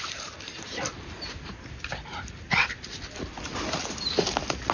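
Dry leaves and twigs rustling and crackling as a small dog noses and paws about on the forest floor, with a few sharper crackles near the end.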